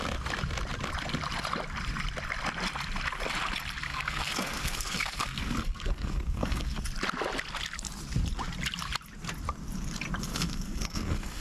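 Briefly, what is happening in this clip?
Water splashing and sloshing as a hooked largemouth bass is fought and landed beside a boat. Irregular sharp splashes sit over a steady low rumble.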